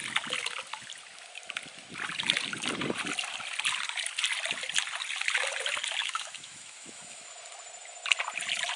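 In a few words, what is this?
water splashing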